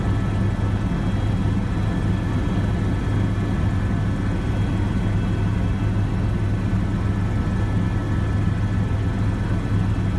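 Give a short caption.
Helicopter in flight heard from on board: a steady low rotor and engine drone with a faint steady high whine above it.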